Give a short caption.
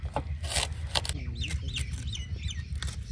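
Cauliflower leaves being snapped and cut off the head with a knife: a run of crisp cracks and cuts.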